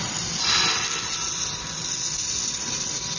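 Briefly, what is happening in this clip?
Submerged arc welding machine laying a weld bead along a steel seam under a blanket of granular flux: a steady, unbroken hiss with the machine's running noise beneath it.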